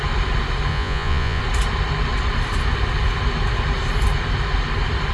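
Steady low rumble and hiss of background noise, with a few faint light ticks of trading cards being handled, about two and four seconds in.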